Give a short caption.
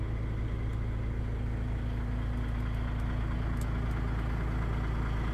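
DAF XF 95.480 truck's 12.6-litre straight-six diesel idling steadily.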